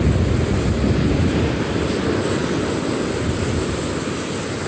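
Steady rushing noise of wind on the microphone and breaking surf, heaviest and fluttering in the low end, easing slowly over a few seconds.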